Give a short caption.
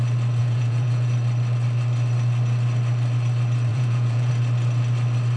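Metal lathe running steadily under power feed, taking a first turning pass along a Delrin workpiece; a strong, steady low hum from the machine dominates throughout.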